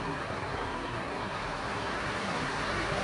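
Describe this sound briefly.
Multiplex EasyStar's electric pusher motor and propeller whining, its pitch wavering, under loud wind rushing over the plane-mounted camera's microphone. The rush swells and dips several times.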